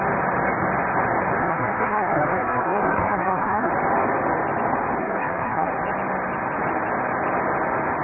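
Steady rushing road and engine noise of a patrol car driving at speed, heard from inside the car, muffled and without change.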